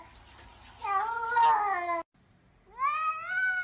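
Cats meowing in drawn-out, speech-like calls: a wavering meow about a second in, then after a short gap a longer meow that rises in pitch, like a cat saying 'I love you'.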